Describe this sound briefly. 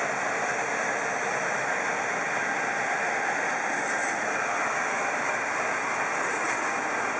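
JR Freight EF200 electric locomotive pulling a container train away from a stop, its Hitachi GTO-VVVF inverter and traction motors running steadily and growing somewhat louder as it passes.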